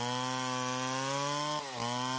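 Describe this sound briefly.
Two-stroke chainsaw ripping lengthwise along a log.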